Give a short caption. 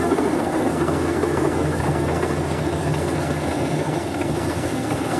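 Kubota DC-93 rice combine harvester running as it cuts and threshes standing rice, a steady low engine drone that holds even throughout.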